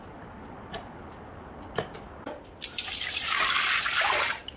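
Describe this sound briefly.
Knife cutting garlic scapes on a wooden cutting board: scattered, uneven sharp chops.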